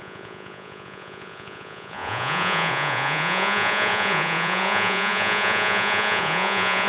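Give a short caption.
Chainsaw idling.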